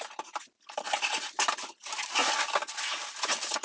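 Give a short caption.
Corrugated cardboard boxes being handled: flaps rustling and scraping, with irregular knocks and clicks as the box is tipped and slid.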